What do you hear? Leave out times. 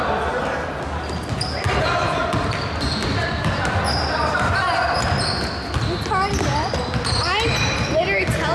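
Basketball bouncing on a hardwood gym floor during play.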